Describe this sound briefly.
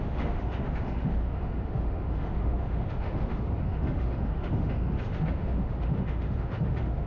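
Running noise of a JR Kyushu 883 series electric limited express at speed, heard from inside the car: a steady low rumble of wheels on rail.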